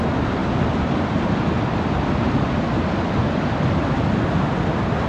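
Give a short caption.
Whitewater pouring over a rock ledge into a river hole, a loud, steady rush of rapids close to the microphone.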